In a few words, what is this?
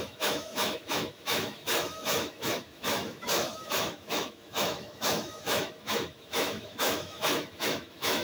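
steam locomotive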